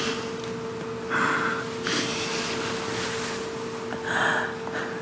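A person's short breathy exhalations and sniffs, about five of them, over a steady hum.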